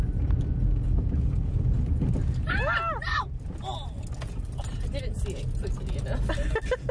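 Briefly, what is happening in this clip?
Road noise inside an old car's cabin while it drives slowly over a potholed gravel road: a steady low rumble with frequent small knocks and rattles from the bumps.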